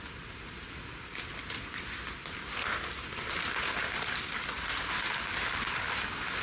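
Dry fallen leaves and twigs rustling and crackling underfoot as a person moves in the undergrowth. The rustling gets busier and louder in the second half and cuts off suddenly near the end.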